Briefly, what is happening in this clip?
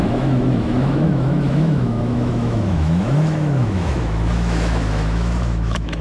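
Jet ski engine accelerating.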